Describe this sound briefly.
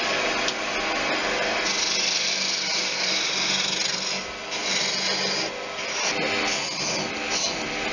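A wood lathe spins a green oak blank while a hand-held gouge cuts it, making a continuous scraping, hissing sound of shavings over the steady hum of the lathe motor.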